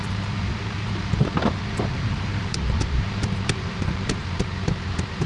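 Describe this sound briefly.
Handling sounds from battery cables and a plastic cell-holder battery pack on a tabletop: scattered knocks and clicks.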